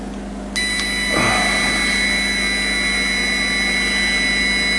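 3Doodler Create 3D printing pen's drive motor starting about half a second in and running steadily with a high whine as it feeds ABS filament out through the hot nozzle. A steady low hum runs underneath.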